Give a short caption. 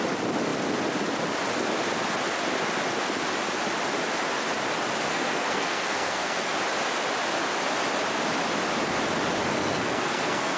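Fast-flowing flash floodwater rushing and churning as a steady, loud rush of water with no break.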